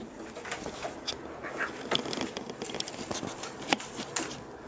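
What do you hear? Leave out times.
Brown-headed parrots rustling and picking at newspaper and straw toys on a play stand, a scatter of clicks and crinkles.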